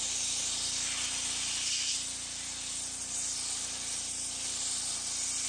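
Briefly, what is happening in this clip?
Pressure washer jet hissing as it blasts algae and grime off a plastic pool skimmer basket, the spray changing slightly as the wand moves over the mesh. A steady hum from the machine runs underneath.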